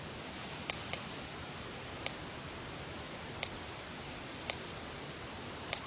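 Six faint, sharp clicks at uneven intervals over quiet room hiss.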